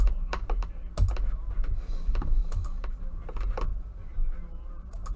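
Typing on a computer keyboard: irregular runs of sharp keystrokes with short pauses between them.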